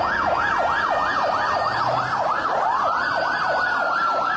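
Emergency vehicle sirens in a fast up-and-down yelp, about three sweeps a second. From about three seconds in, a second siren joins with one long tone that rises and then slowly falls.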